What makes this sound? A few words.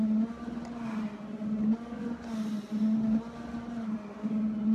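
stair climber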